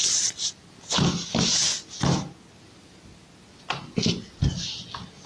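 Rolling pin rolling out a thin sheet of dough on a floured board: soft knocks and rolling strokes in two runs, with a pause of about a second and a half between them.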